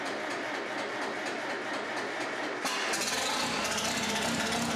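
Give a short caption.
Four-cylinder gasoline engine of a McCormick-Deering Farmall Super M tractor running steadily.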